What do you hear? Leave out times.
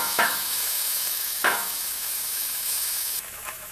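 Salmon fillets and asparagus sizzling in butter on a Blackstone steel flat-top griddle, a steady hiss throughout.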